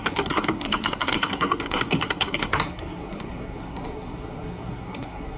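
Typing on a computer keyboard: a quick run of keystrokes for about three seconds, then it stops, leaving a few scattered faint clicks.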